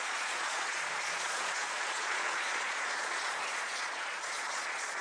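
Audience applauding steadily: a round of welcoming applause from a large crowd.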